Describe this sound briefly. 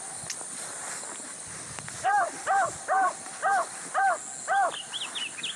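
Pack of bluetick coonhounds giving voice as they run a rabbit: quick runs of short barks at a few different pitches.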